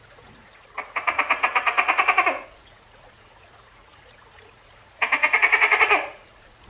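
Tokay gecko giving two rapid rattling calls, each a fast train of about ten clicks a second. The first lasts about a second and a half and starts about a second in; the second, about a second long, comes near the end.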